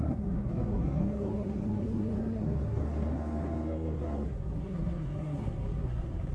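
Harley-Davidson Dyna Low Rider's V-twin engine running under way as the motorcycle rides along, its note dropping sharply twice, shortly after the start and about four seconds in, as with upshifts.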